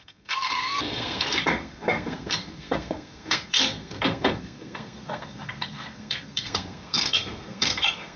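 Irregular metallic clicks and clanks of hand tools working on metal AN oil-line fittings. A steady low hum comes in about a second before the end.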